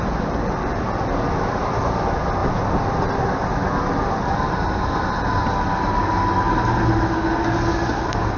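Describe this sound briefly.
City street traffic: a steady rumble of passing vehicles.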